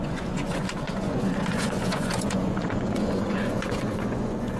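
Paper crackling and rustling as a letter is drawn from its envelope and unfolded: an irregular run of sharp crinkles over a steady low hum inside the car.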